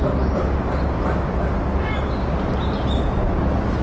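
Steady low rumble of background noise with short high chirps scattered through it.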